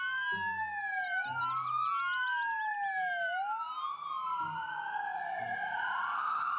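Several emergency vehicle sirens wailing together, each rising and falling slowly in pitch and out of step with the others. They cut off suddenly at the end.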